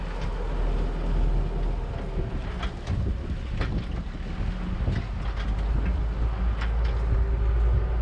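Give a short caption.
Case IH 1455 tractor running steadily while pulling a trailed sprayer loaded with liquid fertiliser across a field, heard close to the sprayer's wheel as a deep continuous rumble with occasional knocks and rattles from the rig.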